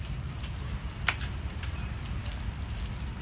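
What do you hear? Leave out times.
Light footsteps and short scuffs and taps over a steady low outdoor rumble.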